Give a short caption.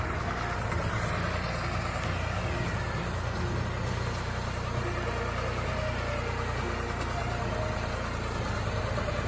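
Farm tractor's diesel engine running steadily while it drags a levelling implement over a rough dirt road.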